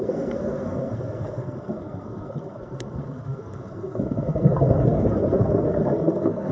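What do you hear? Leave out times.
Scuba diver's regulator breathing underwater.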